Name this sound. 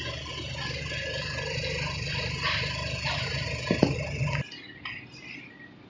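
store ambience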